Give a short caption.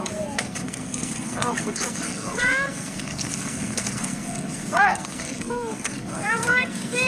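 High-pitched voices chattering and calling out in short bursts, with a faint steady low hum underneath.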